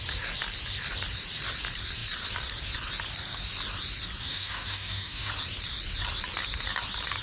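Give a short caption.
Aerosol spray-paint can hissing in long continuous sprays against a metal wall.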